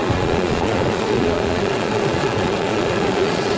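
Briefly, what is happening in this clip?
1981 Illig UA150 vacuum-forming machine running through a forming cycle, a loud steady machine noise.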